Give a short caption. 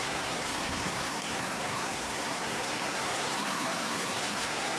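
Fast, shallow floodwater rushing and splashing steadily over a rocky bed and around a wicker basket held in the current.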